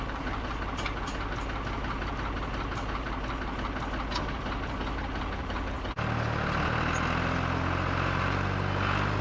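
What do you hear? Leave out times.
John Deere 820 tractor engine running.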